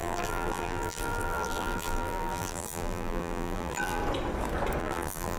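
Close-up sounds of a person biting and chewing a large boiled dumpling dipped in sauce, with scattered wet mouth clicks.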